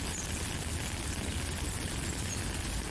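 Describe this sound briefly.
Steady rain: a fine, even hiss of falling rain with scattered sharper drop ticks.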